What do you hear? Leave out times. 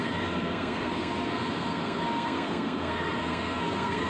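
STRATOJET HAWK wide-format inkjet printer running.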